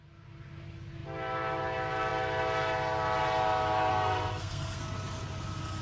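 An Amtrak diesel passenger locomotive draws near, its engine and wheels rumbling and growing steadily louder. About a second in, its air horn sounds a chord, held for about three and a half seconds, and then cuts off while the rumble goes on.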